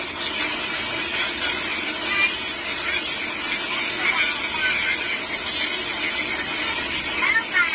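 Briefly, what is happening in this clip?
Airliner cabin noise on the approach to landing: the steady drone of the jet engines and the airflow heard from a window seat.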